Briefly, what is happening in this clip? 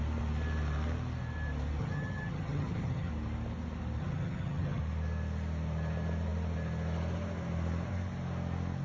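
Heavy diesel earthmoving machinery running hard.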